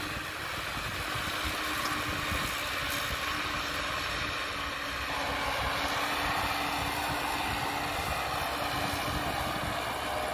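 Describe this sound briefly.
Heavy earthmoving machinery engine running steadily.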